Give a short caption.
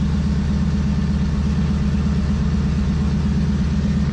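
Floatplane's single piston engine running at low taxi power, heard from inside the cockpit as a steady, loud drone with the propeller turning slowly.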